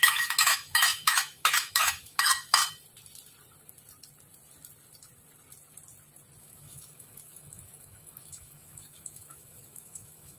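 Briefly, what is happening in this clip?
A spoon scrapes and clinks against a steel bowl as egg batter is poured onto a hot oiled cast-iron tawa.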